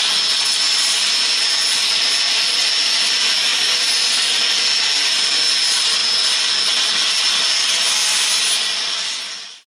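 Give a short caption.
Electric power sander running steadily.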